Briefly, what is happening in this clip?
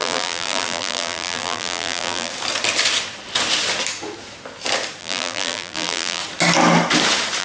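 Scissors snipping through crepe paper, with the paper rustling and crinkling as it is handled.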